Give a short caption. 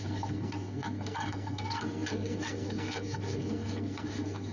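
Fingers rubbing ghee around the inside of an aluminium cake tin, with light scraping and scattered small knocks of the tin being tilted and turned.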